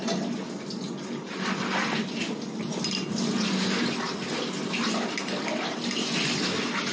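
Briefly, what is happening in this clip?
Light clicks and scrapes of a toddler's plastic training chopsticks against a plastic plate, over a hiss that swells and fades.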